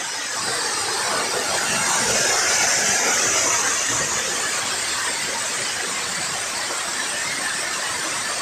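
Water cascading down a sloped stone spillway wall into a foaming pool: a steady rushing hiss, loudest about two and a half seconds in.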